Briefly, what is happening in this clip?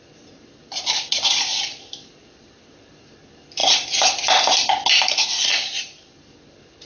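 A spoon scraping crumbs out of a bowl and clinking against glass dessert cups. It comes in about six scraping, clicking bursts with pauses between, and the last one is the longest.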